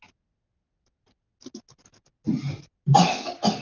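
A person coughing, two or three loud rough coughs near the end, after a few faint light ticks.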